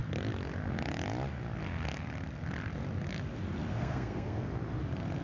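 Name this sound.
dirt bike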